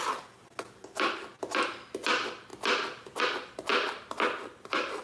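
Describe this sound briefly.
Kitchen knife dicing mango on a cutting board: a few scattered cuts.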